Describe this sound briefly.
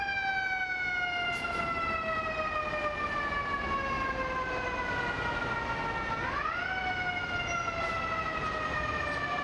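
FDNY fire engine's mechanical siren, wound up again and again. Each time the pitch rises quickly.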